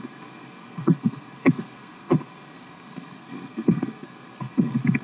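Computer keyboard keystrokes: single key clicks spaced about a second apart, then a quicker run of clicks near the end, as a command is typed and entered at a terminal.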